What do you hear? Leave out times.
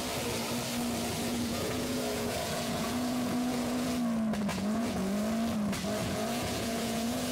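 Off-road racing buggy's engine revving hard under load as it churns through deep mud. It starts with a few quick rising revs.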